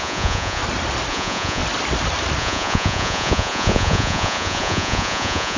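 A fast-flowing river rushing and splashing around a line of stepping stones, a steady, even rush of water. The river is running well after overnight rain.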